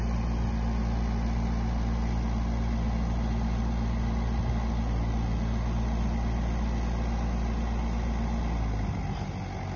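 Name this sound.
forklift engine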